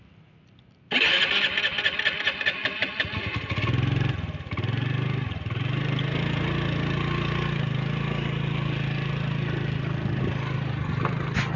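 Motorcycle engine starting about a second in: rapid, rough firing for a couple of seconds as it catches, then settling into a steady idle.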